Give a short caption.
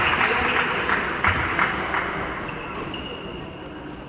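Badminton rally on an indoor court: sharp racket strikes on the shuttlecock and feet thudding on the court mat.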